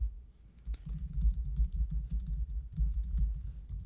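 Typing on a computer keyboard: a fast, steady run of keystrokes.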